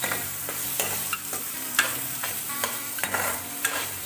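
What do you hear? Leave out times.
Metal spatula scraping and stirring onion-tomato masala in a frying pan.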